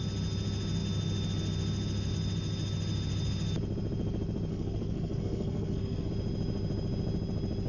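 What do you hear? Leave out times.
Robinson R66 helicopter in flight heard from inside the cabin: a loud, steady mix of rotor and turbine noise with a thin high whine on top.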